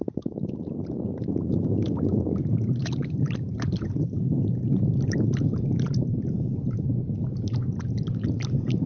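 Wind buffeting a phone's microphone as a steady low rumble, with scattered small clicks and taps of handling, a quick cluster of them in the first half-second.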